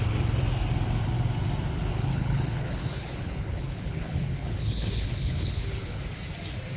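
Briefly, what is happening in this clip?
Busy street ambience: motorcycle and car engines running and passing, with people's voices in the background.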